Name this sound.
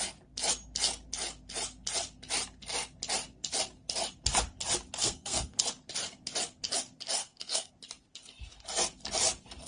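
shredder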